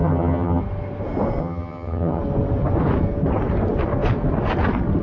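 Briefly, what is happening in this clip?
Skid loader engine running steadily.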